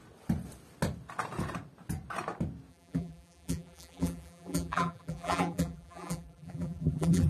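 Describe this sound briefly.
Small hand hoe and pick hammer chopping into dry earth and stones of a cave floor.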